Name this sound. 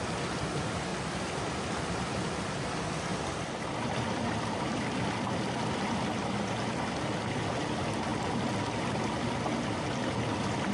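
stream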